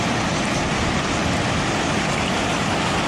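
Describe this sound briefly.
Steady rushing of a flowing river, with wind on the microphone; an even noise with no distinct events.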